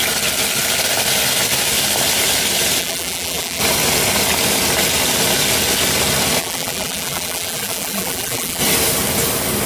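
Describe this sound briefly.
Wet, freshly washed moong dal hitting hot oil in a steel pressure cooker.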